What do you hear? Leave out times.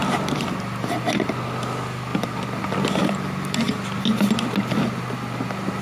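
A steady low drone runs throughout.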